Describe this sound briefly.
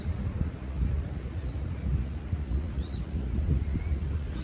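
Outdoor ambience: a steady, uneven low rumble with small birds chirping briefly and repeatedly, high-pitched.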